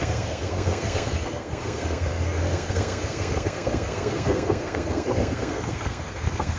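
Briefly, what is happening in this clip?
Engine of a small wooden river boat running under way with a steady low drone, under heavy wind noise on the microphone and the rush of water along the hull.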